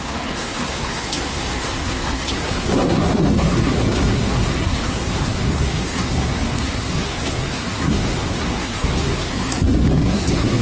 Sound effects > Natural elements and explosions
Rain dripping off of roof with distant thunder.
Rain, Runoff, Thunder